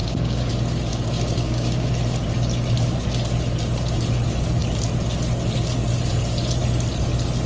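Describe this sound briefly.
Twin polished-top basalt column fountain: water bubbling up out of the column tops and trickling down onto river rock, a steady splashing trickle over a low steady hum.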